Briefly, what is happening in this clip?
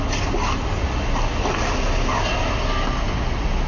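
City road traffic, with a steady low rumble of car engines and tyres from a slow-moving queue.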